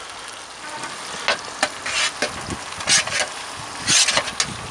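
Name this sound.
spatula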